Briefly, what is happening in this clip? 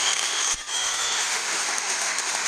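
Large audience applauding steadily in a big concert hall.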